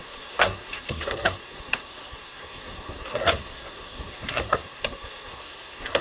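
A marker pen writing on paper: faint, short, irregular scratches, one for each stroke of the letters.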